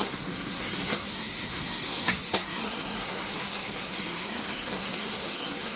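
A steady machine-like drone, with a few sharp clicks or knocks, the loudest two about two seconds in.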